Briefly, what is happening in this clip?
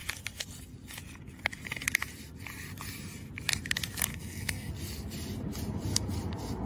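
Green abrasive sheet scraped and rubbed over the metal electrode pads of a Kelway soil pH meter's probe tip, cleaning and polishing them before a reading. Scattered sharp clicks give way to a steadier rubbing that grows louder after the midpoint.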